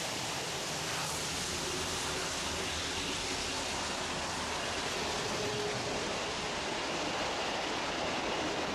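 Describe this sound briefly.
Reading & Northern No. 425, a Baldwin 4-6-2 Pacific steam locomotive, running past at speed with its exhaust and running gear loud.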